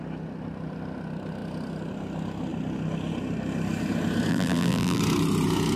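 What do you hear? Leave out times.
Predator 212cc single-cylinder engine of a homemade radio-controlled plywood boat running at speed.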